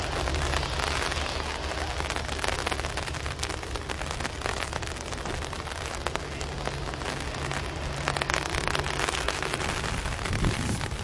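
Boeing 787-9 jet engines running as the airliner rolls out on the runway after landing: a steady rushing noise over a low hum.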